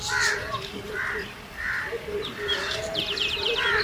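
Crows cawing repeatedly outdoors, each caw short and rough. About three seconds in, a smaller bird gives a quick run of high, falling chirps.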